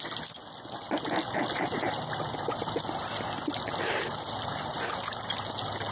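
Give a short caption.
Steady trickling and splashing of water in a shallow garden pond.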